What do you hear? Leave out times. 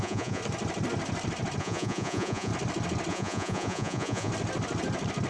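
Small fishing boat's engine running steadily with a fast, even chugging beat.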